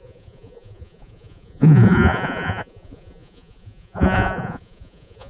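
A man's long voiced sigh that trails off, then a shorter breathy exhale about two seconds later.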